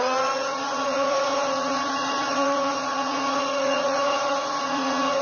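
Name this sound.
leaf blower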